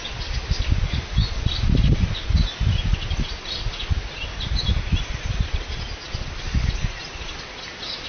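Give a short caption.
Small birds chirping and singing repeatedly.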